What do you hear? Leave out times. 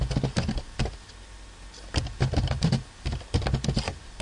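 Computer keyboard typing.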